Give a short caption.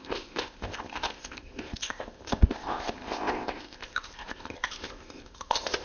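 Close-miked biting and chewing of a chocolate-dipped soft-serve cone: the hard chocolate shell crunches and cracks, with wet mouth sounds between bites.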